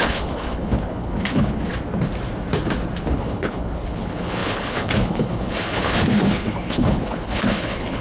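Cardboard box and plastic wrapping being handled: scattered rustles, crinkles and light knocks, loudest about five and a half to six and a half seconds in.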